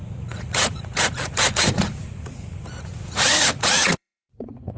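Cordless drill/driver sinking large screws through a metal hinge into a wooden frame. It runs in a string of short trigger bursts, then two longer, louder runs, and cuts off abruptly about four seconds in.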